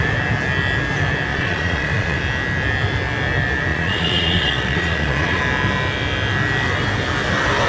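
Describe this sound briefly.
Electric hair clipper running with a steady, even buzz while cutting short hair over a comb.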